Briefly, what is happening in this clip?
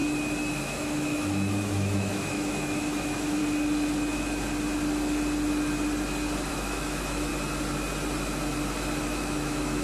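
HDPE double-wall corrugated pipe extrusion line running: a steady machine drone with a constant low hum and a thin high whine over it.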